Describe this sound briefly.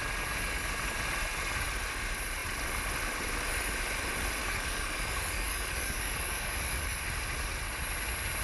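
Rescue helicopter hovering, heard at its open cabin door: a steady, loud rumble of rotor and engines with a constant high turbine whine over it.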